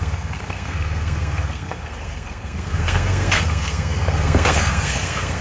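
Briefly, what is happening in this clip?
Jeep TJ engine running low and steady as it crawls in low range over rocks and through a muddy puddle, getting louder as it comes closer.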